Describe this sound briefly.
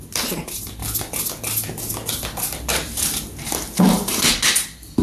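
A deck of oracle cards being shuffled by hand.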